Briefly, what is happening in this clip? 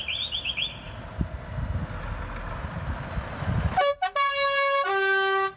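Trucks passing and sounding their air horns.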